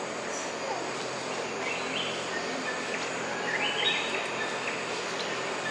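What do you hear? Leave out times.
Outdoor woodland ambience.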